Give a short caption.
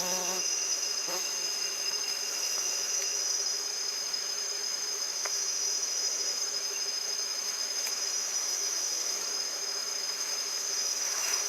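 Steady chorus of rainforest insects: a constant high-pitched buzz, with a fainter higher trill that comes and goes.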